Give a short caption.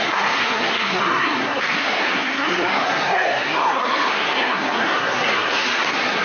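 Ice hockey game in play: indistinct voices of spectators and players throughout, with repeated sharp thuds and slams of the puck and players hitting the boards.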